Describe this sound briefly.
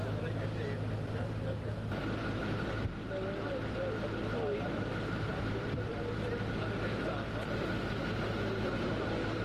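Street ambience: a low engine hum from idling vehicles with indistinct voices in the background and, for stretches, a steady high-pitched tone. The background shifts abruptly a few times.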